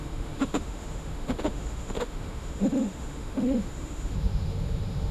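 Two short, low calls less than a second apart, like a bird's, over a high, steady pulsing chirr, with a few sharp clicks before them. Near the end the chirr stops and a low steady hum with faint high tones takes over.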